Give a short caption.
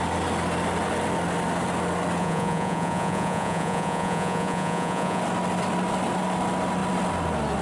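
A Thomas T243HDS skid steer's 83 hp Deutz turbo diesel running steadily at high throttle.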